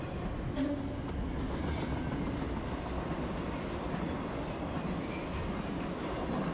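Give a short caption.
Double-stack intermodal freight train rolling past close by: a steady rumble of well cars and their wheels running over the rails.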